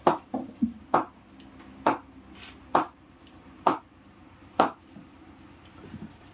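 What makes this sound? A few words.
cricket bat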